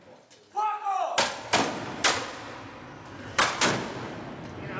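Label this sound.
musket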